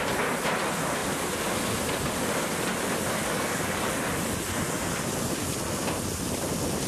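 Steady, loud rushing noise of a burning lightweight-structure building with firefighters' hose streams spraying water into the flames.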